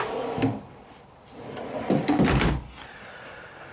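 A drawer in a motorhome's bedroom drawer bank being worked: a sharp click right at the start, a short slide, then a cluster of knocks and a low thud about two and a half seconds in as it is shut.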